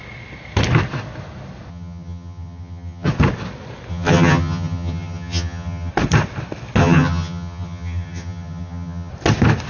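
Arm and forearm strikes landing on a wrapped freestanding punching bag: seven dull thuds, coming singly and in quick pairs, with gaps of a second or two between.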